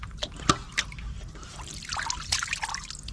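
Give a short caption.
Water in a shallow pool splashing and trickling in small irregular bursts as hands grope underwater among the stones.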